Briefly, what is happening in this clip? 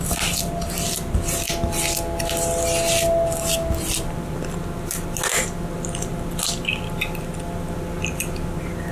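Silicone spatula mixing soft butter dough and scraping against a glass bowl: a run of irregular short scrapes and taps.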